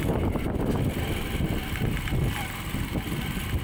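Riding noise from a moving vehicle: a steady low rumble with gusty wind buffeting on the microphone.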